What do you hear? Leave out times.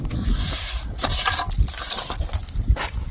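Trowel scraping and spreading cement mortar along the top of a concrete-block wall, in irregular strokes with a few sharp knocks, over a steady low rumble.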